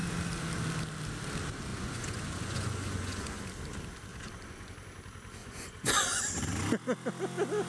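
Kawasaki ER-6f's 650 cc parallel-twin engine running as the bike rides along, with road and wind noise. The engine note is steady at first, drops back to quieter road noise midway, and returns after a short loud burst of noise about six seconds in.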